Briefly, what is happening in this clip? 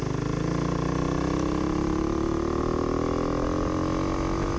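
Motorcycle engine running while being ridden, heard from on the bike, its pitch rising and falling as the rider speeds up and slows down.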